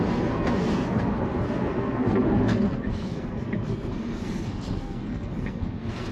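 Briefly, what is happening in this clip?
Road and tyre noise inside the cabin of a Tesla Model Y electric car as it rolls and slows.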